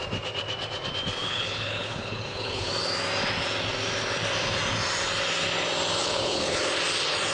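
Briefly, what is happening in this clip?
Turbocharged diesel race truck pulling a weighted sled at full power.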